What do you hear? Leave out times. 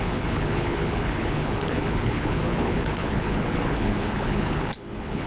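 Scattered computer mouse clicks, some in quick pairs, over a steady hiss and low hum.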